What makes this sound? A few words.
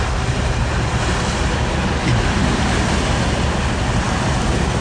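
wind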